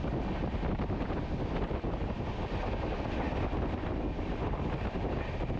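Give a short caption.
Indian Railways express train running at speed, heard at an open coach window: wind buffeting the microphone over the steady rumble of the coach on the rails.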